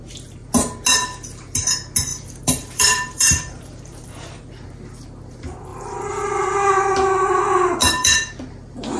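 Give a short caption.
A serving utensil clinking against a dish in short runs of sharp, ringing taps while enchiladas are filled and packed into a baking dish.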